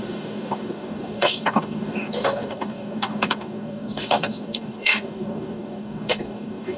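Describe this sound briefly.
Kitchen handling sounds as sugar goes into a pot of figs: short rustles of the sugar bag and a scattering of sharp clinks and taps against the pot.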